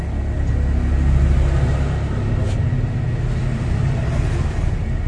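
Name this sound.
engine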